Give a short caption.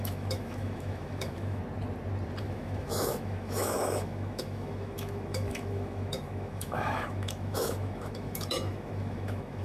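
Eating noodles with chopsticks: a few short slurps and chewing noises, with several sharp clicks, over a steady low hum.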